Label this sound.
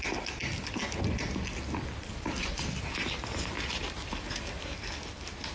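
cat chewing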